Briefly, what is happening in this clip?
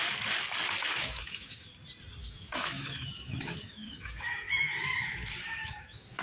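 A metal ladle stirs pieces of raw pork in a plastic basin of water, sloshing the water in three bursts. Between the bursts, birds chirp and a rooster crows.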